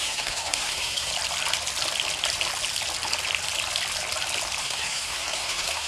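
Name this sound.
bathtub faucet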